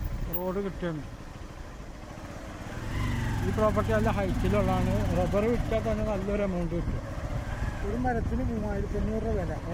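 A voice talking over the running engine of a vehicle moving along a road, with a steady low engine hum most prominent in the middle.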